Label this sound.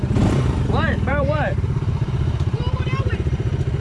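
UTV engine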